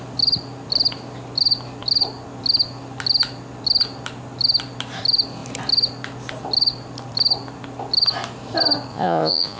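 A cricket chirping steadily, about two short high chirps a second, over a faint low hum and a few soft clicks.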